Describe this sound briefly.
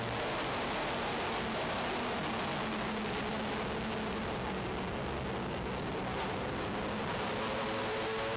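TC2000 touring-car engines running hard on the circuit, a continuous loud engine noise with pitch sweeps as cars pass, loud enough to saturate the recording.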